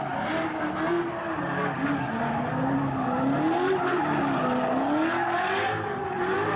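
A V8 muscle car doing a burnout: the engine held at high revs, its pitch wavering up and down, over the hiss of spinning tyres.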